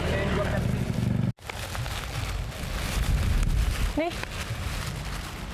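A motorcycle passing close by, its engine running with a low rumble, cut off abruptly about a second in. Then a steady outdoor hiss with low wind rumble on the microphone, with one short spoken word.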